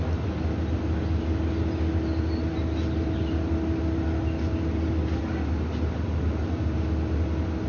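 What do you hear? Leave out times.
A steady low mechanical drone with a constant pitched hum above it, running evenly without change.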